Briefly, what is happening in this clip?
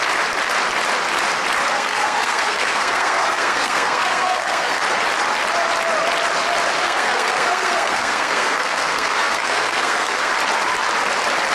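Large concert audience applauding steadily, a dense unbroken wash of clapping.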